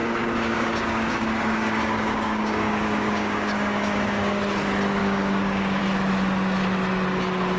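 Car engine droning at a steady, nearly constant pitch under way at highway speed, heard from inside the cabin with road and wind noise underneath.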